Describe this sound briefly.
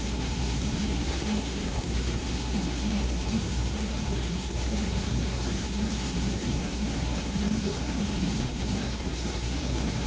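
Stick-welding arc from a 6010 electrode running a downhill root pass on steel pipe, a steady arc noise that does not break. A steady engine drone runs underneath.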